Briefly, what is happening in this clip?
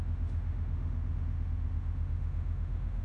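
Steady low drone of a ferry's engines heard from the open deck, with a constant low hum and a fainter higher tone running through it.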